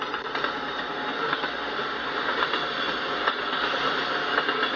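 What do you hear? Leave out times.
Freight train horn sounding for a road grade crossing.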